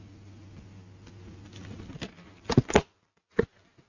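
Knife slitting the packing tape on a cardboard box, a soft scraping, then the flaps pulled open with a few sharp cardboard knocks about three seconds in and one more shortly after.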